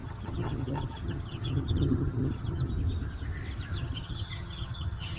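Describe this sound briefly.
Ducklings peeping in short high chirps throughout, with a few lower clucking calls from the Muscovy duck hen, over a steady low rumble.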